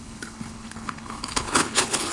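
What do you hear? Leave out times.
Cardboard parcel wrapped in packing tape being handled and shifted on a hard tabletop: scraping and rubbing of cardboard and tape.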